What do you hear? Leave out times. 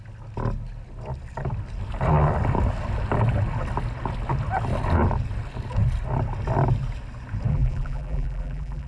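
Wind buffeting the microphone on a kayak's bow, with choppy water slapping the hull and the paddle blades splashing through the waves. Louder surges of splashing come several times.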